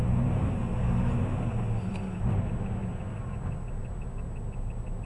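Steady low engine and road rumble of a vehicle driving, heard from inside the cab. A faint, fast, regular ticking sets in about halfway through.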